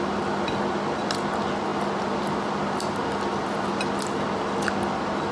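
A few faint short clicks and smacks of someone eating rice by hand from a plate, over a steady background hiss and low hum.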